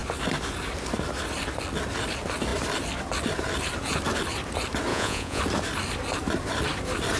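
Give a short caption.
Footsteps scuffing and crunching on a path.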